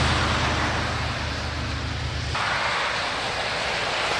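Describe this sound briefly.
Cars driving past on a wet, slushy road, their tyres making a steady hiss.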